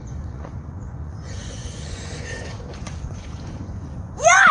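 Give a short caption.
Handling noise from a phone microphone: rubbing, clicks and knocks as the phone is held and moved.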